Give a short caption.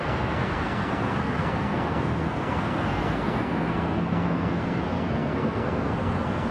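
Steady road traffic with cars, vans and articulated lorries driving round a roundabout: tyre noise and the low hum of diesel engines coming and going.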